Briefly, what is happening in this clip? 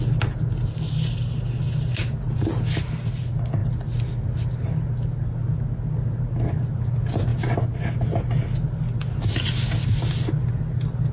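Paper handling: stickers being peeled and pressed onto planner pages.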